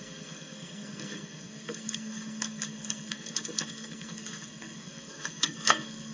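Small clicks and ticks of pliers and a plastic Di2 E-tube cable plug being handled and pushed into a front derailleur's port, with a sharper click about five and a half seconds in, over a steady background hum.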